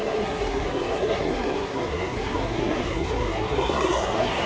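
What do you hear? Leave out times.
Sydney Trains double-deck electric train pulling in along an underground platform: a steady rumble of wheels on rail with a constant motor whine, echoing in the station.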